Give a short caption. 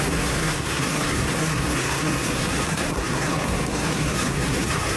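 X-class multirotor drone's electric motors and propellers whirring steadily in flight, heard close up from the onboard camera, with a steady hum over a rushing noise.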